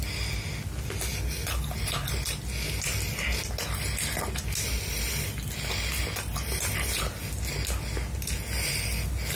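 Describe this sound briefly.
Close-miked chewing and biting of battered chili chicken eaten by hand, with many short sharp clicks, over a steady low hum.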